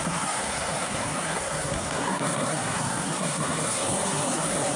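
A 7¼-inch gauge miniature steam train, hauled by a live-steam Britannia locomotive, running steadily with passengers aboard: the wheels rumble on the track and the locomotive works ahead.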